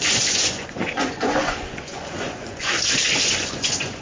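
Water thrown from a plastic dipper splashing over pigs and the wet concrete floor of their pen: two loud splashes, one just after the start and one about three seconds in.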